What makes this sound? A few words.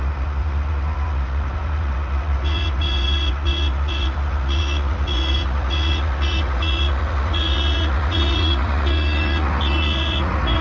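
tractor horn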